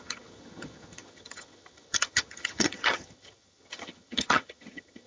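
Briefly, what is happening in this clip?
Irregular small metallic clicks, taps and rattles of a screwdriver working the brass terminal screws of socket outlets while green earth wires are looped through and fastened, with a few louder knocks.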